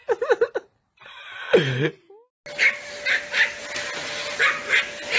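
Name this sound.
dog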